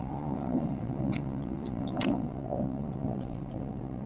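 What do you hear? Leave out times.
Cabin noise of a Shinkansen bullet train running at speed: a low, even rumble with scattered light ticks.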